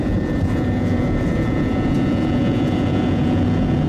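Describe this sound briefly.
Airbus A320's twin jet engines at takeoff thrust, heard from inside the passenger cabin over the wing, a steady loud drone with heavy low rumble through the takeoff roll, liftoff and initial climb.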